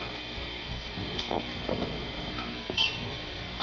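A wooden stirring stick knocking and clinking against the side of a drinking glass holding freshly mixed lye solution: a few light taps, the sharpest clink about three seconds in.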